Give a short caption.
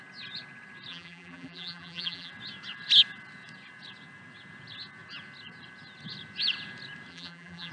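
Osprey calls: scattered short chirps.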